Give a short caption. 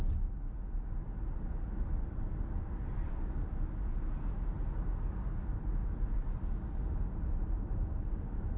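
Steady road and wind noise inside the cabin of an electric Genesis GV70 at highway speed of about 100 km/h: an even, low rumble with new sound deadening fitted.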